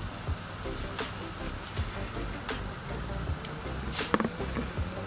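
Steady high-pitched trilling of an insect chorus, a continuous fine pulsing, with a brief rustle of the tomato plant being handled about three and a half seconds in.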